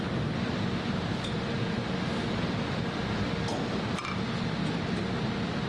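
Steady hum and hiss of a hydraulic silicone compression-molding press and the factory machinery around it, with a couple of light metallic clinks about three and a half seconds in.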